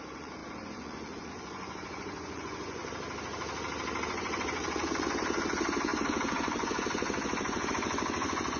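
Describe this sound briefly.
Air-cooled 10 kVA diesel generator set's engine running steadily after a hand-crank start, with a rapid, even diesel chugging.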